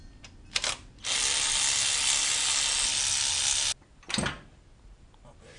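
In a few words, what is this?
cordless ratchet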